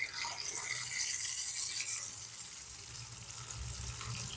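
Unniyappam batter poured into hot oil in the wells of an old appam pan (kaaroola), sizzling as it hits the oil. The hiss is loudest in the first two seconds, then settles to a steadier, quieter frying sizzle.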